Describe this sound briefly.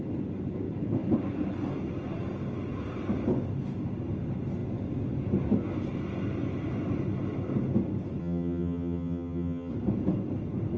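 Passenger train running along the track, heard from the rear end of the last coach: a steady rumble of wheels on rail.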